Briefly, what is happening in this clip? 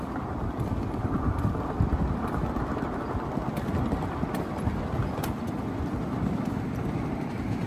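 1/8-scale coal-fired live steam train running along the track, with wheels clattering over the rails.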